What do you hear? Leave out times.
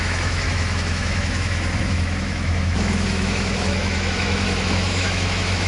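Heavy diesel machinery engine running steadily.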